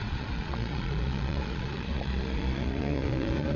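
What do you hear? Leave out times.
A vehicle's engine accelerating.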